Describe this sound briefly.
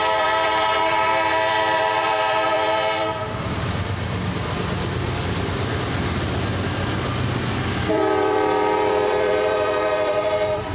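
A freight train's diesel locomotive horn sounding the grade-crossing signal, a chord of several notes.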